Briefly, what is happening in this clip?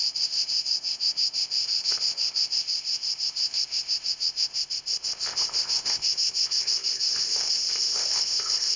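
A steady, high-pitched chorus of insects chirring in a fast, even pulse.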